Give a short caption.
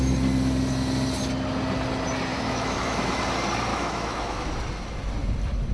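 Iveco Eurocargo 4x4 truck's diesel engine running at a steady note as the truck drives along a sand track.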